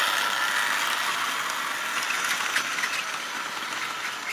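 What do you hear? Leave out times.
Model train running close by.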